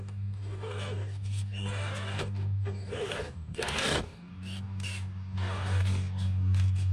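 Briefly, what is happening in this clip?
Redcat Gen8 scale RC rock crawler's electric drivetrain whirring as it creeps over rocks, with many sharp clicks and scrapes of tyres and chassis on stone.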